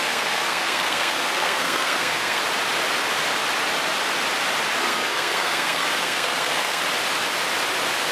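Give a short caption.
Heavy tropical downpour: a steady, even rush of rain pouring down and splashing on a concrete yard.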